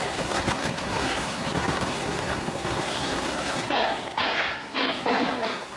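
Wooden floor planks being pushed and fitted together by hand: a dense run of crackling clicks and rattles, then, for the last two seconds, a series of sharp knocks about every half second.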